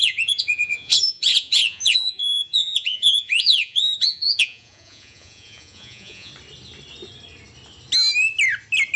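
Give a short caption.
Oriental magpie-robin (kacer) singing: loud spells of rapid, sharply gliding whistles and chatter.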